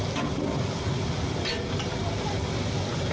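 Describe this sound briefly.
Potato and cauliflower pieces sizzling in hot oil in a large iron kadai, stirred with a long metal spatula that knocks against the pan a few times.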